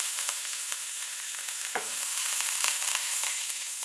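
Fresh curry leaves sizzling in a small pan of hot oil with mustard seeds and urad dal for a South Indian tempering, a loud hiss with sharp crackles and pops that slowly dies down.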